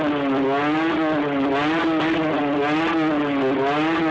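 Honda Stream's custom race muffler, very loud as the engine is held at high revs; the pitch wavers up and down about once a second as the throttle is worked.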